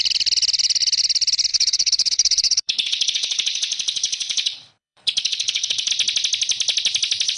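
A songbird giving long, very rapid, rough rolling trills, three in a row, each starting and stopping abruptly.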